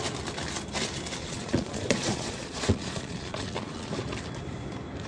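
Clear plastic bag crinkling and rustling around a cylindrical wireless speaker as it is handled, with irregular small clicks and scrapes of a cardboard box being handled, busiest in the first three seconds.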